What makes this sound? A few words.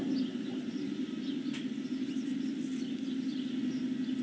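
birds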